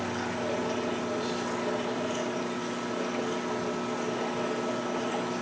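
A saltwater aquarium's pump running with a steady hum over the hiss of circulating water.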